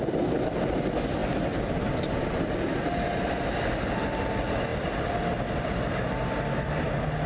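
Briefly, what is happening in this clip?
MBTA commuter rail train pulling out past the platform.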